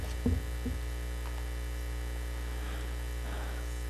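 Steady electrical mains hum from the sound system, with a few soft low thumps in the first second from a microphone being handled.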